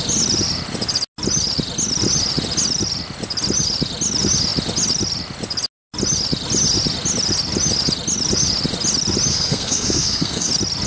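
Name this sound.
chirping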